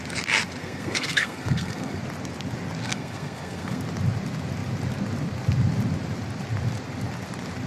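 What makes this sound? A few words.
running water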